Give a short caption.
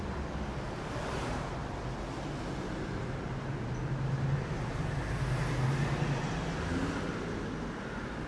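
Street traffic: car engines running and cars passing.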